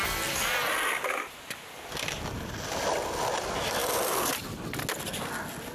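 Skateboard wheels rolling on rough concrete, the rolling noise swelling as the board approaches, with a few sharp clacks of the board on the ground, one about a second in and two close together near the end.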